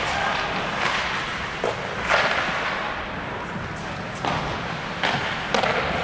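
Ice hockey game play: sticks and puck knocking and skates scraping on the ice, a few sharp hits spread through, with the rink's echo.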